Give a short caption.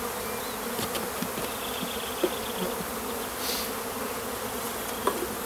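A honeybee colony buzzing steadily from an opened hive, the dense hum of many bees. A few short knocks sound as the wooden hive boxes are handled.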